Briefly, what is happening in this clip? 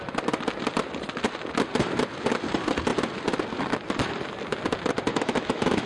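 Aerial firework shells bursting at a fireworks show: a loud, dense, unbroken run of overlapping bangs and crackling.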